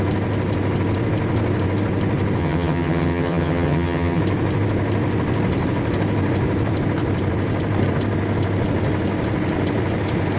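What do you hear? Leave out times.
Truck engine running steadily while the truck is driven, heard from inside the cab, on a test drive of a newly rebuilt clutch master cylinder. A few short knocks or clicks cut through.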